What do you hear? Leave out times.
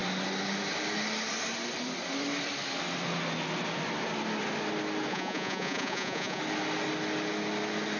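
Nissan Skyline R33 GTS-t's turbocharged RB25DET straight-six running under load on a chassis dyno during tuning. Its pitch rises and falls and holds steady for stretches, over loud roller and tyre noise.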